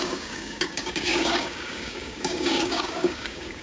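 Metal ladle stirring and scraping chicken frying in oil in a metal pot, in three strokes, with sharp clicks of the ladle against the pot about a second in.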